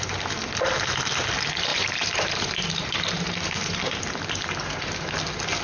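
Sheets of marinated dried tofu skin shallow-frying in hot oil, a steady sizzle and crackle, with small clicks as chopsticks prick holes in the sheets to keep them from puffing up. There is a sharper click about half a second in.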